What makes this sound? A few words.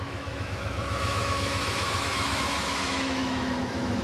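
passenger train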